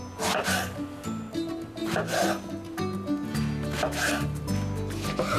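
Kitchen knife slicing an eggplant lengthwise into strips on a wooden cutting board. There are three sharp knocks of the blade hitting the board, about a second and a half apart, each with a softer cutting sound through the flesh, and one more soft cut near the end.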